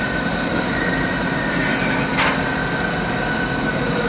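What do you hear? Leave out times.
Automatic brake lining hot press line with its robot arm running: a steady machine drone with constant high whining tones.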